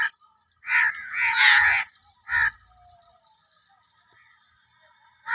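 A crow cawing: a quick run of harsh caws with one drawn out, then a last caw near the end.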